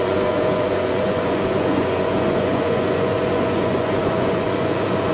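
Vehicle running at a steady pace: an even drive noise with a low hum and a few steady whining tones, holding constant without revving.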